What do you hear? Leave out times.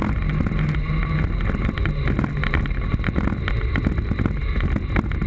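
Segway rolling over a dirt forest track: a steady low rumble and hum with wind buffeting the microphone, and frequent small knocks and rattles from the bumpy ground.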